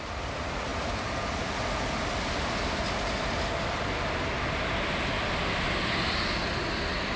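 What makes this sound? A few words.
freight train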